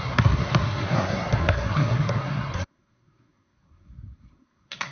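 A basketball bouncing repeatedly on a hardwood gym floor against loud, dense gym noise, cutting off suddenly about three seconds in. After a quiet stretch there are a few faint taps, then a sharp knock near the end.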